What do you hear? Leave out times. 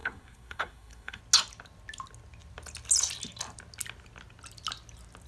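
Water splashing and dripping as a small plastic toy doll is dunked into a plastic tub of water and lifted out, with scattered light drips and small sloshes.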